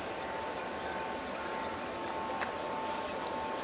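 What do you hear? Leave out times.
Steady insect chorus.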